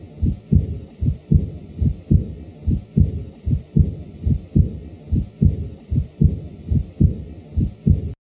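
Heart sounds heard through a stethoscope: paired lub-dub beats about 70 times a minute, with an early diastolic murmur that begins at the second heart sound, typical of aortic regurgitation. The beating stops shortly before the end.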